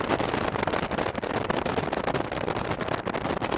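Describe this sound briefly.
Passenger train running at speed, heard at a coach window: a steady rush of running noise with dense crackling and no distinct rail-joint clicks.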